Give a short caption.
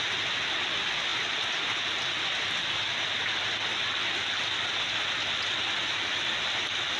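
Heavy rain pouring steadily onto leaves and wet ground, an even hiss with no breaks or gusts.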